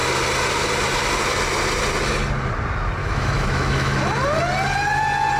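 A 1966 Dodge Coronet police car's V8 engine runs as it drives. About four seconds in, its siren winds up in a smooth rising sweep and settles into a steady high wail.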